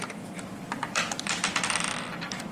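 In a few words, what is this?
model kit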